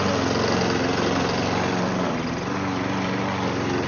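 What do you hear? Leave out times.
Craftsman gas walk-behind lawn mower's single-cylinder engine running steadily under load while cutting tall grass. Its pitch dips and recovers now and then as the grass loads the blade.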